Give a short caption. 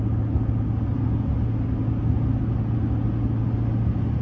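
Duramax 6.6L V8 turbodiesel of a 2006 Chevrolet Silverado 2500HD running steadily while the truck drives, a steady low drone of engine and road noise.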